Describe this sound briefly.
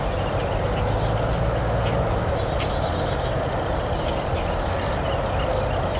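Outdoor ambience.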